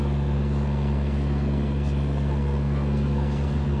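Fishing boat's engine running steadily under way, a loud, even low drone.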